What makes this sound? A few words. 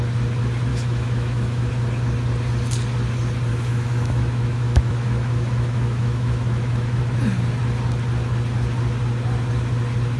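hum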